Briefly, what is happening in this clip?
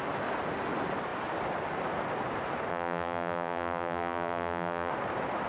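RC model A-10 jet in flight, heard from its onboard camera.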